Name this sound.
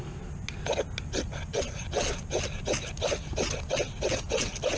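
magnesium scraper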